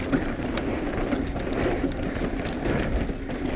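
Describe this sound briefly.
Electric mountain bike ridden fast down a dirt trail: continuous rolling noise of knobby tyres on dirt and stones, with the bike rattling over bumps.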